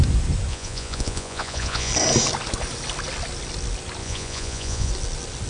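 A hooked largemouth bass thrashing at the water's surface, with one brief splash about two seconds in, over faint low rumble.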